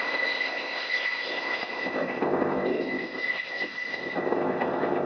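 Mitsubishi F-2B fighter's single F110 turbofan engine running as the jet moves along the runway. A steady high whine sits over a broad rush of jet noise, and the whine slides slightly lower in pitch over the few seconds.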